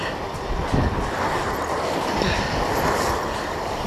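Steady rushing noise of surf breaking on jetty rocks, mixed with wind buffeting the microphone, with low rumbling surges about a second in and near the end.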